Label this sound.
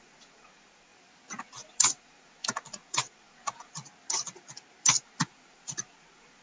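computer keyboard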